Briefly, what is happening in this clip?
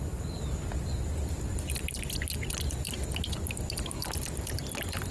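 A hand splashing and sloshing water in a shallow fish tank.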